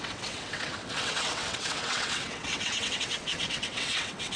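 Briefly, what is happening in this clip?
A cloth dampened with isopropyl alcohol rubbing over a laptop CPU die, wiping off old thermal paste.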